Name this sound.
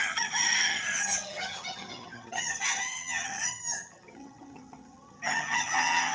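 rooster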